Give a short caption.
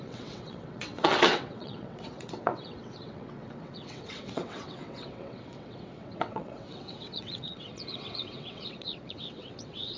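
Hand sawing.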